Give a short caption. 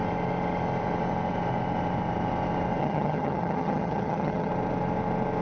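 Steady drone of a light aircraft's piston engine and rotor in flight. It holds an even pitch.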